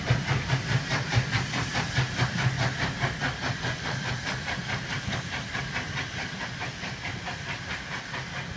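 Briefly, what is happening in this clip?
Steam locomotive working hard as it hauls a train away, its exhaust chuffing in a steady, even rhythm over a hiss of steam, fading as it pulls into the distance.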